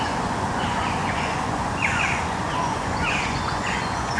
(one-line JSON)
{"title": "Old Kilpatrick, Glasgow - The Forth & Clyde Canal 001", "date": "2020-06-21 15:43:00", "description": "3 channel mix with a stereo pair of DPA-4060s and an Aquarian Audio H2A hydrophone. Recorded on a Sound Devices MixPre-3", "latitude": "55.93", "longitude": "-4.47", "altitude": "9", "timezone": "Europe/London"}